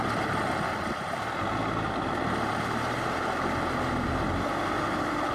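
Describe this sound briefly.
Farm tractor engines running steadily while tilling a wet, muddy field.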